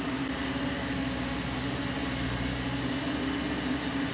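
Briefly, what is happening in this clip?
Diesel engines of earthmoving machines running steadily: a Hitachi mini excavator.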